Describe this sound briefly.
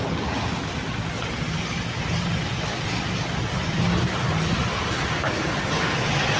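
Road traffic: cars and motorcycles going past one after another over a steady rumble, each swelling and fading.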